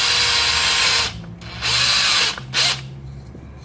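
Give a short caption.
Power drill boring holes through a carbon fiber sheet.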